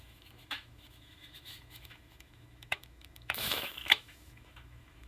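Light clicks of handling over a low steady hum, with a short hiss a little past halfway through and a sharp click right after it.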